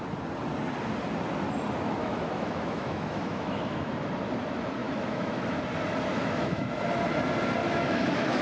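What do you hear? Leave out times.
A double-deck TGV Duplex high-speed train passes close by, its wheels running on the rails.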